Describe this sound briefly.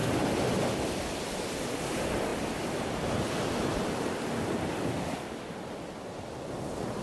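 Ocean surf breaking on a beach.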